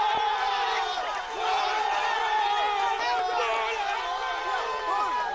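A crowd of football fans cheering and shouting, many voices at once with long held yells, celebrating a goal.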